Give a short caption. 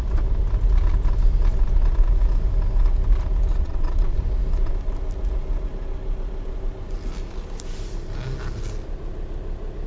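A car driving slowly on a dirt road: a steady, deep engine and tyre rumble.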